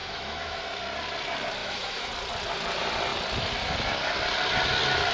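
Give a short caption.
FunCopter V2 electric RC helicopter flying: whine of its motor and spinning rotors, the pitch rising and falling with throttle.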